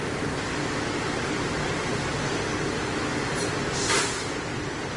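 A stationary LIRR M3 electric commuter train makes a steady low rumble and hum. A short sharp hiss of air comes about three and a half seconds in.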